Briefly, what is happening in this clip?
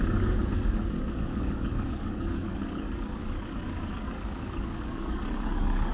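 A car passes slowly at close range.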